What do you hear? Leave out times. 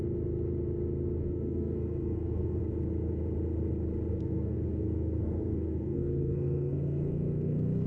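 Yamaha XT600 K's single-cylinder four-stroke engine running steadily under way.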